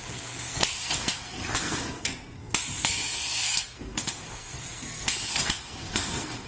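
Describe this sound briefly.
Pneumatic automatic case erector cycling.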